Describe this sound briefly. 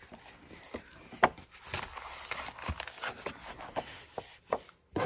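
Paper and card being handled: a stiff lined verse card rubbed and shifted against the journal's paper pages, with scattered light taps and clicks.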